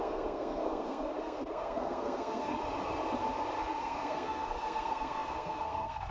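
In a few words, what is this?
train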